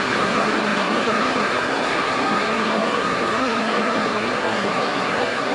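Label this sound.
engine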